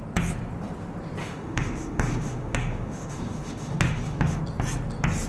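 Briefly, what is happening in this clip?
Chalk writing on a chalkboard.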